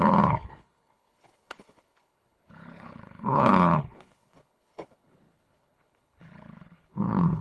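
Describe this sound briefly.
Bison bellowing over and over with low, rough roars.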